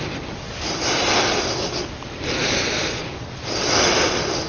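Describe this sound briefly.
A woman breathing slowly and audibly into a clip-on microphone.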